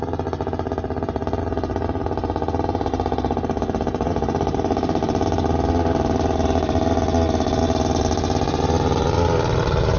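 Paramotor engine and propeller running steadily in flight. The sound grows steadily louder as the paramotor comes in low toward the camera, and its pitch bends near the end as it passes close by.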